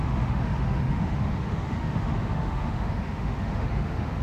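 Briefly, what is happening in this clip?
Excavator's diesel engine running steadily under load.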